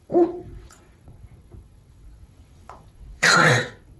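A baby's brief vocal grunt about a third of a second in, then a loud, breathy, cough-like sound lasting about half a second near the end.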